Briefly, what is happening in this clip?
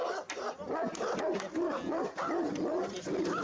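Romanian Raven Shepherd Dogs (ciobănesc corb), large black dogs, barking over and over.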